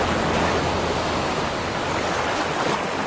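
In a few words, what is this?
ocean waves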